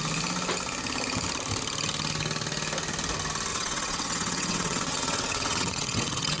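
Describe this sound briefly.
Mamod SR1A model steam roller's small live-steam engine running under steam as the roller drives along, giving a rapid, steady mechanical chuffing over a constant hiss of steam.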